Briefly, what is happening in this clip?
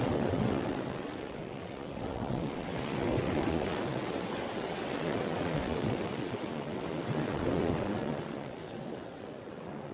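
Ocean surf: waves breaking and washing in, with wind, swelling and easing in several surges.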